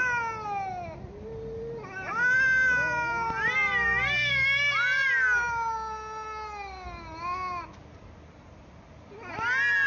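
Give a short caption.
Two tabby cats yowling at each other in a territorial standoff: long, wavering caterwauls that rise and fall in pitch, one after another, at times overlapping.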